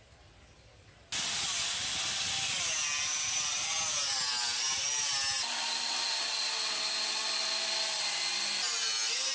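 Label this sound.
power cutter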